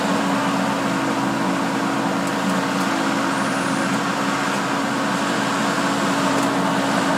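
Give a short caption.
1980 Case 1845 skid-steer loader's engine running steadily as it works.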